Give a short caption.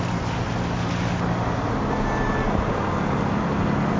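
Old Mercedes A-Class car driving at speed: steady engine and road noise.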